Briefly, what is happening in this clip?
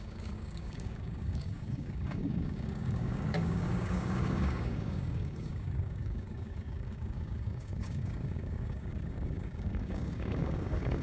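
Pickup truck engine running steadily.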